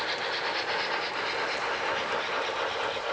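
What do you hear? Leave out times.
O-scale model trains running on three-rail track: a steady rolling clatter of metal wheels on the rails as long trains pass close by.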